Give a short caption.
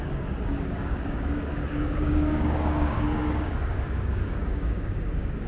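Street traffic noise: a steady low rumble of passing vehicles.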